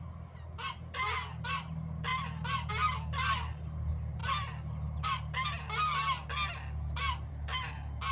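Farm poultry calling: short, rapid, honking calls repeated several times a second, over a steady low hum.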